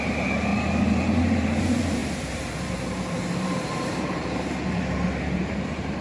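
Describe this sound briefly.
Heavy container-hauling trucks passing close by on a gravel road, their diesel engines running with a deep rumble.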